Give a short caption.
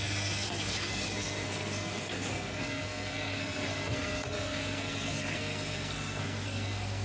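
Automated switch-part assembly machine running: a steady low hum with irregular clicks and knocks from its pneumatic cylinders and moving mechanisms.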